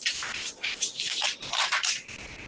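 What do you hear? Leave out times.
An irregular run of short scratching and rustling noises.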